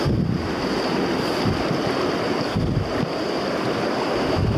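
Steady rush of a trout river's current flowing over rocks, close by, with a few brief low thumps of wind or movement on the microphone.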